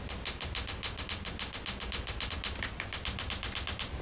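Rapid, even clicking of small hard clicks, about eight a second, starting just after the start and running on steadily.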